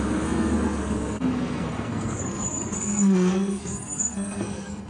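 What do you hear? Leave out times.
Automated side-loader garbage truck at work: its diesel engine runs and rises in pitch as the hydraulic arm lifts wheeled carts, tips them over the hopper and sets them down. Repeated sharp knocks and clatter come from the carts and arm.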